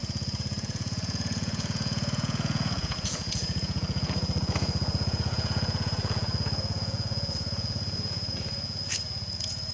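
A small engine running nearby with a fast, even low putter, which eases off near the end. A steady high-pitched whine runs throughout.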